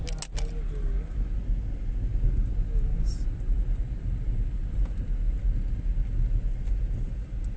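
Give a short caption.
Steady low rumble of a car driving slowly over a rough gravel road, heard from inside the cabin.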